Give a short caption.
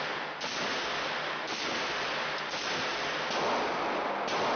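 CZ Scorpion Evo S1 carbine fired semi-automatically.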